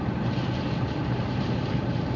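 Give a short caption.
A parked vehicle's engine idling steadily, heard close up from the hood.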